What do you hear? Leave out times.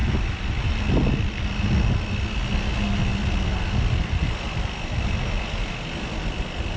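Riding noise from a camera on a moving mountain bike: wind rushing over the microphone and tyres rolling on tarmac.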